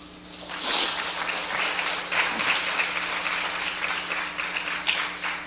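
Congregation applauding in a church sanctuary, starting about a second in and dying away near the end.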